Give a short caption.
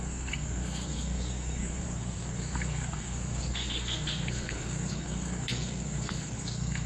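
Steady high-pitched drone of insects, crickets or cicadas, with scattered short bird chirps and small clicks.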